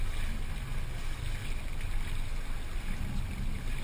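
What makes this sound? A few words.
sailboat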